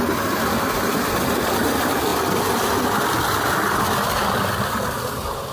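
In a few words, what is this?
engine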